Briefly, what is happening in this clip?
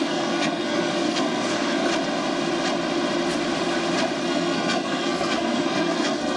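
Corrugated box-making machine running with its RollvaC vacuum lead-edge feeder: a loud, steady mechanical drone that does not change.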